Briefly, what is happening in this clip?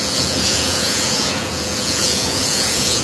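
Victor V9 600 W commercial bagged vacuum cleaner running steadily with a constant whine.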